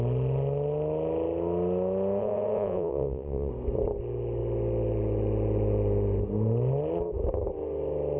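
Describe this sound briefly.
BMW 335i's turbocharged 3.0-litre straight-six, heard through an AC Schnitzer rear silencer with stock catalytic converters, driven hard. The revs climb and fall several times as it accelerates and backs off, with a few abrupt cuts between runs.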